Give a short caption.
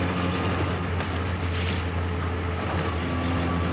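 Four-wheel-drive SUV engine running at steady revs while driving over a muddy track.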